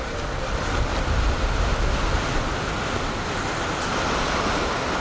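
Ocean surf washing onto the shore, a steady rush, with wind rumbling on the microphone.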